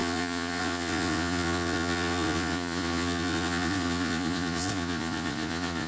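RETROL SE-02 model horizontal steam engine running fast on compressed air, its exhaust beating in a rapid, even rhythm.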